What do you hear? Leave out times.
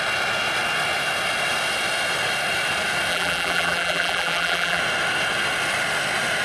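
Jet airliner turbines running steadily: a constant rush with a steady high-pitched whine on top.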